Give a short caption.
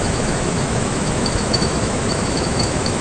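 Insects chirping in quick pulsed trills over a steady rush of flowing river water.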